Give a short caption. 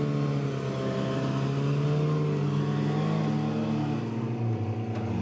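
Built Toyota pickup's engine held at high revs under load as it crawls up a steep rock ledge.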